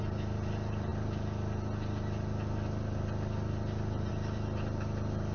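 12-volt RV fresh-water pump running with a steady hum while the open kitchen faucet spits air, the water lines not yet primed.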